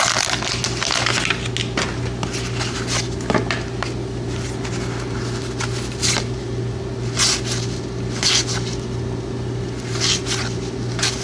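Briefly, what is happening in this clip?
Waxed-paper wrapper of a 1990 Donruss baseball card wax pack being torn open and crinkled.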